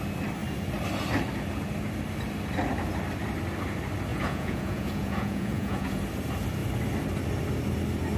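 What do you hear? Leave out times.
Hitachi crawler excavator's diesel engine running steadily, with sharp knocks and clanks now and then from the machine at work.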